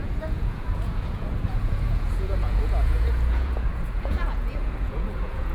Nan Quan Road North, Shanghai - in the street
Walking in the street, The crowd in the street, Traffic Sound, The sound of various transportation vehicles, Binaural recording, Zoom H6+ Soundman OKM II